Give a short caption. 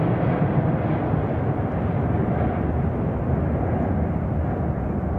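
Boeing 767-300ER on final approach, its twin jet engines running with a steady rushing noise.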